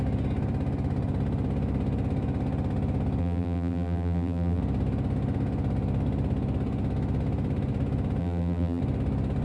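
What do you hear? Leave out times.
Engine of a wooden motorboat running steadily under way, a constant low drone heard from on board.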